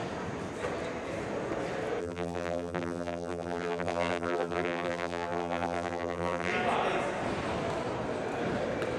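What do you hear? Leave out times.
Indistinct voices of people calling out in a gymnasium during a wrestling match.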